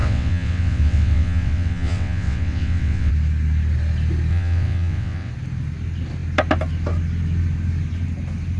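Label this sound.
motor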